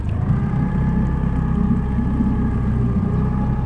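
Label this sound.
outboard motor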